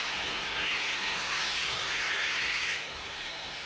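Steam locomotive letting off steam: a loud, steady hiss that swells and eases, then drops quieter about three seconds in.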